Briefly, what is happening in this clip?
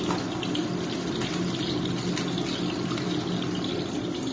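Boiled eggs shallow-frying in a little hot oil in a kadai: a steady sizzle with scattered small crackles.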